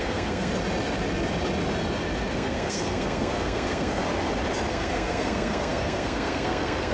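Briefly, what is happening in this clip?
Autorack freight cars rolling past on jointed track: a steady rumble of wheels on rail, with a few sharp metallic clicks scattered through.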